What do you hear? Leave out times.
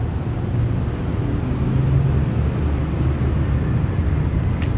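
Steady low rumble of background vehicle noise.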